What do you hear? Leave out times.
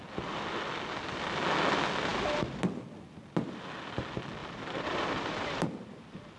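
Aerial firework shells bursting in a display: sharp booms at irregular intervals, some in quick clusters, over a rushing, crackling noise that swells and fades between them.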